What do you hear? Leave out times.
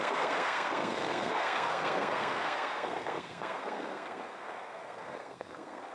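Wind rushing over the microphone mixed with the hiss and scrape of sliding fast over packed, groomed snow on a downhill run.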